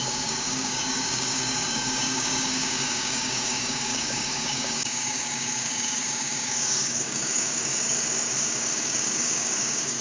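Hot air rework station blowing a steady hiss of air, with a faint motor hum under it, heating a surface-mount capacitor to desolder it. The hiss dips briefly twice.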